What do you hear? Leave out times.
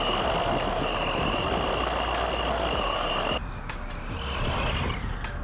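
Vkar Racing Bison brushless RC truck driving hard over grass, heard up close from a camera mounted on the truck.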